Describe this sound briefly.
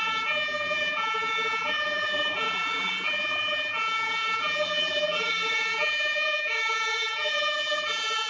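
Iveco Magirus fire engine's two-tone siren, the German "tatü-tata" Martinshorn, switching steadily between a high and a low pitch as the truck drives past.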